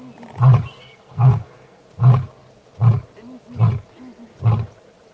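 Male lion roaring: the closing run of deep grunts at the end of a roar, about one every 0.8 seconds, each a little fainter than the last.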